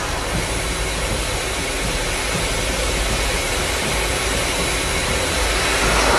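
Jet-like roar of a sea-skimming missile in flight, a steady rushing noise that swells near the end.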